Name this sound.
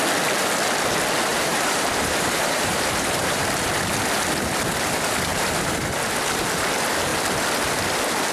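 stream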